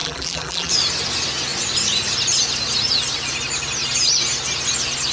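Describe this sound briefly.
Many white-eyes (Zosterops) chirping and singing together: a dense, unbroken chorus of quick high notes over a steady low hum.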